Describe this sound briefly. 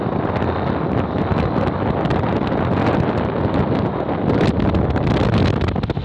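Wind rushing over the microphone of a moving motorcycle, a loud steady rush with the engine and road noise mixed in beneath it.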